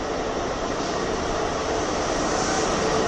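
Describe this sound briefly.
A departing InterCity 125 High Speed Train passes close by: the Mark 3 coaches roll past.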